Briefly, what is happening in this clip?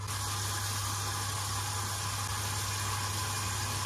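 Electric stand mixer with a flat beater running as it mixes cookie dough, a steady motor hum.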